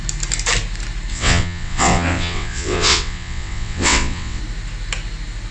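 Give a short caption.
Metal spoon clinking and scraping against a stainless-steel bowl and tapping on a plastic piping bag as thick strawberry cream is spooned into the bag: about seven separate light clicks at uneven intervals.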